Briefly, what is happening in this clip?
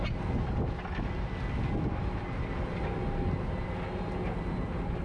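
McCormick X7.624 tractor's 6.7-litre six-cylinder diesel engine running steadily.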